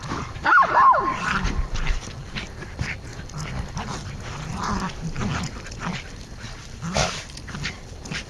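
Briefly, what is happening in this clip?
Dogs barking and yipping in play.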